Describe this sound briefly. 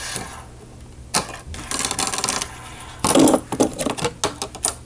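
Irregular clicks, taps and rustles of objects being handled and set down on a tabletop.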